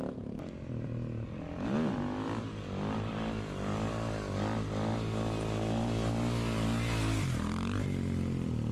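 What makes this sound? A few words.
motorcycle engine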